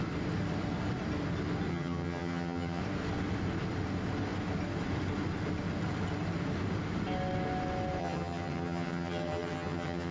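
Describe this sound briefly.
Boeing 787-8 cabin noise on approach: a steady roar of engine and airflow heard from a window seat beside the engine.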